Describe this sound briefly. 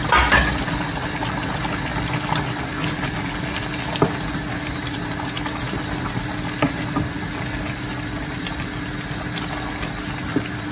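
A pot of Nigerian vegetable soup with palm oil bubbling steadily on a gas burner. A few short knocks and clicks sound over it.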